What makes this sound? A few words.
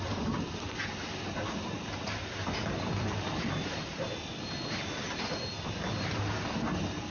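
printing press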